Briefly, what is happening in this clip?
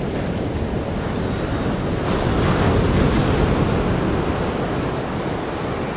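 Ocean surf washing onto a sandy beach, with wind buffeting the microphone.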